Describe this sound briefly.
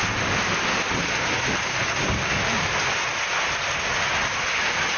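Heavy hailstorm: hail and heavy rain falling on a metal-sheet roof, a dense, steady hiss.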